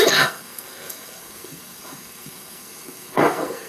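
A person coughing twice: a ragged half-second cough at the start and a shorter, sharp one about three and a half seconds in.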